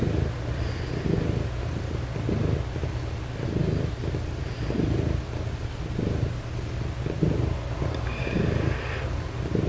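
A domestic cat purring faintly, close to the microphone, the purr swelling and fading in slow, even cycles of a little over a second each.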